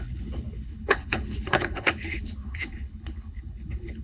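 Plastic battery cover on the back of an Amazon Echo Wall Clock being unclipped and taken off: a run of small sharp plastic clicks and scrapes, most of them between about one and two seconds in.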